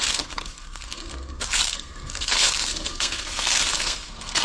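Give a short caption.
Footsteps crunching over debris on the floor of a ruined building.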